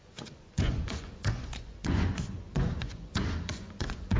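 Bare feet stamping on a stage floor in a steady rhythm, about two to three heavy thuds a second, starting about a second in.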